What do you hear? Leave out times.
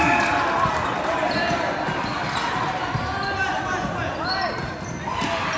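Volleyball rally on a wooden sports-hall court: the ball struck now and then, sneakers squeaking on the floor a few times, over a constant din of players and spectators calling out, echoing in the large hall.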